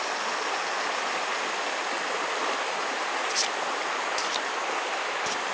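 Steady, even hiss of outdoor background noise, with a few faint, short high ticks in the second half.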